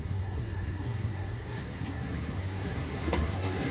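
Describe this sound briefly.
Diesel locomotive engine idling at a platform.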